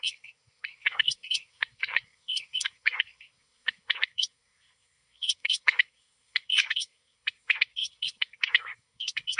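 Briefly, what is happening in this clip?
Common quail calling over and over: short, sharp, high notes in quick clusters, with a few fuller, lower-reaching calls among them.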